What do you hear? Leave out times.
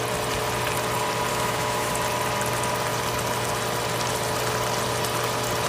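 A pan of pork and beans simmering on the stove: faint, steady bubbling and popping of the sauce over a constant low hum.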